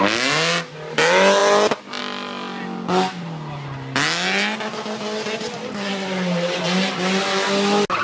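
BMW E30 3 Series rally car accelerating hard out of a corner. The engine revs up in pitch and drops back at gear changes about a half and one and a half seconds in, falls away briefly, then pulls again and settles to a steadier, more distant note.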